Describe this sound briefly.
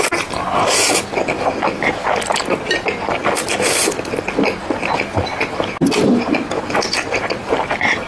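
Slurping and chewing of thick noodles in soy bean paste sauce, with irregular wet mouth smacks and slurps throughout.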